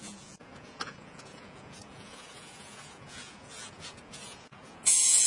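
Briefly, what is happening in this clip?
A sprayer hissing: two short spray bursts.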